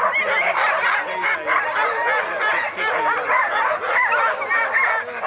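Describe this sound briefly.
Many sled dogs barking and yelping at once in a dense, unbroken chorus of short high yips, the excited clamour of harnessed teams on their gang lines.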